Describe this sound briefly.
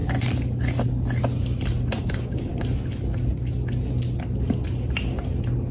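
A baby prehensile-tailed porcupine gnawing corn kernels off the cob: a fast, uneven run of crunches and clicks from its teeth.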